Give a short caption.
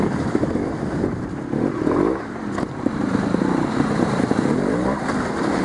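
Trials motorcycle engine revving up and down in short bursts as the bike climbs a rocky stream bed under load, the pitch rising and falling with each blip of throttle.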